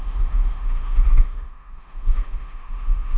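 A low, uneven rumble of wind on the microphone over river water moving at the shoreline.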